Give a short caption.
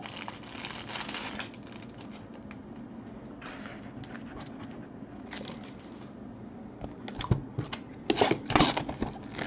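Hands opening a shrink-wrapped trading-card hobby box and handling its cardboard and foil-wrapped packs: plastic wrap crinkling and tearing, with rustles and clicks.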